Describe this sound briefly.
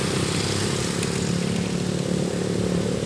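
Street traffic of motorcycles and cars driving past close by, one after another, engines running over a steady drone. The passes swell and fade.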